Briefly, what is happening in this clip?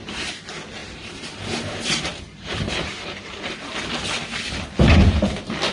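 Handling noises of a sofa bed being worked on: rustling and scraping.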